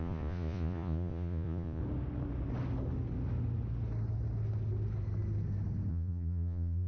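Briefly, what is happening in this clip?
Arctic Cat snowmobile engine running hard at speed with wind buffeting the microphone, other sleds running close by.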